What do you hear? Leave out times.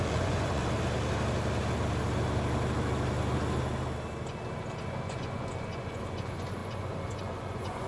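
A semi truck's diesel engine pulling steadily under road noise inside the cab.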